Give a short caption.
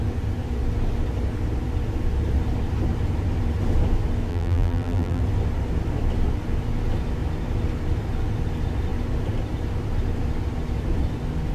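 MAN Lion's City articulated bus with a biogas engine driving along, heard from inside the cabin: a steady low rumble of engine and road noise with a steady hum. A few sharp cabin rattles stand out over it.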